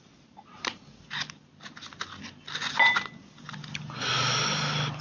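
Close-up chewing and crunching of food, with light clicks of chopsticks against the dishes and one sharper click about three seconds in. About a second of steadier noise follows near the end.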